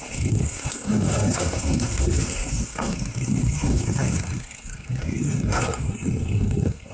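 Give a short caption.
Mountain bike rolling fast down a dirt singletrack: wind buffets the microphone in uneven low rumbles, and the bike knocks and rattles sharply over bumps several times.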